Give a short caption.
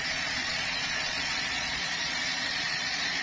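A large band sawmill runs steadily, its vertical band blade sawing lengthwise through a red meranti log fed on the carriage.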